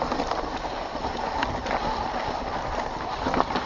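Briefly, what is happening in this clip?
Mountain bike rolling down a rough dirt and rock trail: tyres crunching over loose stones, with the bike rattling and knocking over the bumps.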